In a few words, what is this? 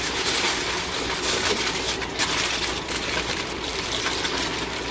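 aluminium foil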